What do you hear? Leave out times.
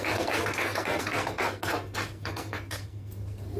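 A small audience applauding.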